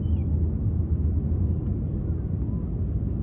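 Steady, loud low rumble inside the cabin of an Airbus A320 climbing out just after takeoff, with its jet engines and the rush of air along the fuselage.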